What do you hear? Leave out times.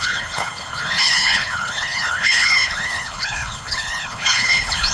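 Wild wetland birds calling.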